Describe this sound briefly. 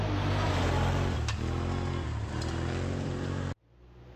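1000cc racing ATV engines revving hard, pitch repeatedly climbing and falling as the throttle is worked.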